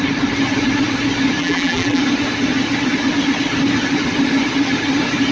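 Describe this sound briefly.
CrossCountry Class 220 Voyager diesel multiple unit standing at the platform, its underfloor Cummins diesel engines idling with a steady drone.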